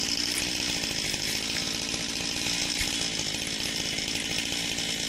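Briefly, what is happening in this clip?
Gasoline chainsaw running steadily at an even speed.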